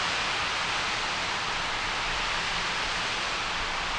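RS-25 liquid-hydrogen rocket engine firing steadily on its test stand, heard from a distance as an even rushing hiss.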